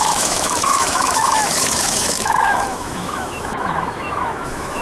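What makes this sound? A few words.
birds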